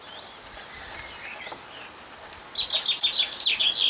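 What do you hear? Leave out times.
Birdsong: a run of quick high chirps.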